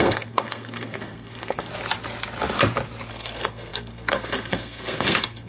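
Hands handling a thin, stiff plastic RC truck body shell and the masking paper tucked inside it: scattered light clicks, taps and crinkles, over a faint steady hum.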